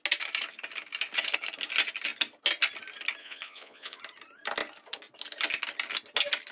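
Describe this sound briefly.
Rapid, dense clattering and knocking of wooden fingerboard ramps and obstacles being picked up and set down on a wooden table, sped up in a time lapse.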